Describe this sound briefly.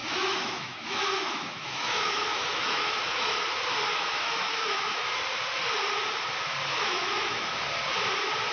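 Loud, steady industrial machinery noise: an even hissing din with a faint steady whine and a wavering low hum.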